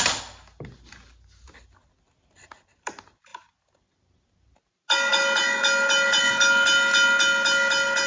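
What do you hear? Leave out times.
Clicks and knocks of toy train pieces being handled and set down on a hard floor.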